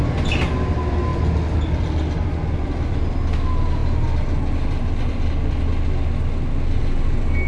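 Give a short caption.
Inside a Scania L94UA city bus under way: the diesel engine's steady low drone.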